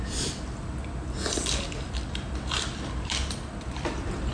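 Eating sounds: irregular crackles and crunches as large cooked tiger prawns in curry are peeled by hand and bitten into, with chewing.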